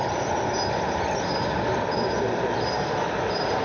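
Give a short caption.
Radio-controlled model construction machines running, a steady mechanical noise.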